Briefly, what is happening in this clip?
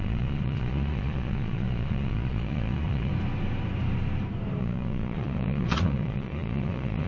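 John Deere 8R tractor's diesel engine running steadily, heard from inside the cab as the tractor reverses.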